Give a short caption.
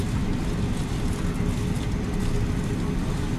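Airbus A380 cabin noise while taxiing: a steady low rumble from the engines at idle and the rolling airframe, with a faint steady hum.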